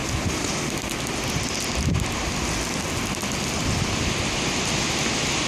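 Outdoor ambience in falling snow: a steady hiss with scattered faint ticks, and a brief low thump about one and a half seconds in.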